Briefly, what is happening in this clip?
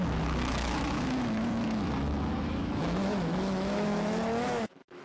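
GT3 race car engine running loudly in the pit lane.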